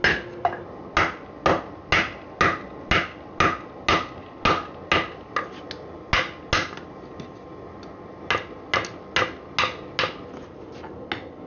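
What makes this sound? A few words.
hammer on anvil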